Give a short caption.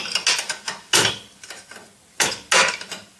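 Steel hand wrenches working the nut and bolt of a garden tractor's hydrostatic transmission control rod: short runs of light metal clicks and clinks, in about four separate spells.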